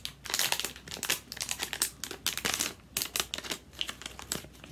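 Foil blind-bag wrapper crinkling as it is pulled open by hand: a rapid, irregular run of sharp crackles.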